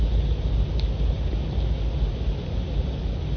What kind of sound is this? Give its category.
Soundscapes > Indoors